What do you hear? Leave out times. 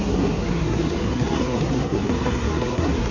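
Traffic noise from a fast uphill chase behind a diesel coach: engines running hard under load over steady wind and tyre noise, the engine note shifting up and down now and then.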